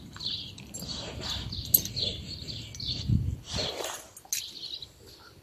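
Small birds chirping over and over, a few chirps a second, with a few light clicks and a brief low rumble partway through.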